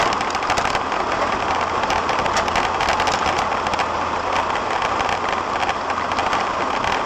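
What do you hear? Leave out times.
Vehicle driving along a gravel road, heard from inside the cab: a steady engine hum under the constant rush of tyres on gravel.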